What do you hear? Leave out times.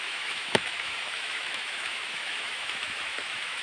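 Heavy rain falling on forest foliage: a steady hiss with a few sharp ticks.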